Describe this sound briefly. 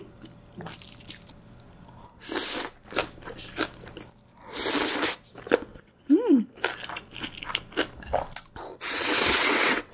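Close-miked eating of Chapagetti jjajang noodles and green onion kimchi: steady wet chewing and crunching with many small mouth clicks, broken by four longer slurps.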